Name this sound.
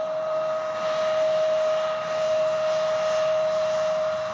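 jet engine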